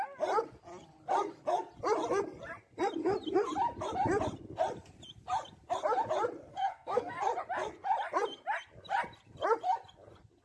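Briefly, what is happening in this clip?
Several dogs barking in quick, overlapping runs.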